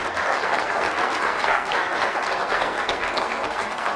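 Small audience applauding, a steady patter of many hands clapping.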